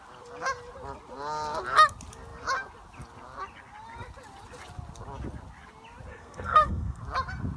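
A flock of Canada geese honking, many short calls overlapping and coming in clusters. A low rumble joins in about six to seven seconds in.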